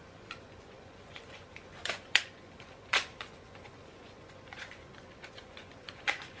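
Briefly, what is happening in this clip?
A stack of trading cards in plastic sleeves, held between cardboard pieces with rubber bands, being taken apart by hand: scattered sharp clicks and snaps of the bands and sleeves.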